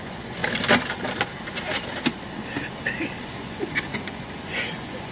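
Steady hum of a vehicle cabin at idle, with scattered short rustles and clicks over it.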